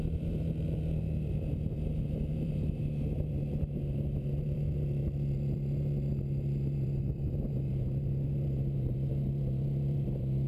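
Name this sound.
motorcycle engine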